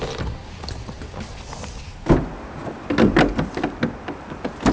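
A handful of irregular knocks and clunks, starting about two seconds in, after a quiet stretch.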